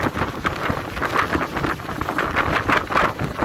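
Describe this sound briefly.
Wind buffeting the microphone on the deck of a sailing yacht under way, with the rush of sea water along the hull beneath it.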